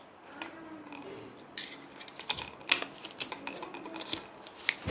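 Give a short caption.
Hard plastic clicking and knocking as a toy car's round plastic display case is opened and its parts handled.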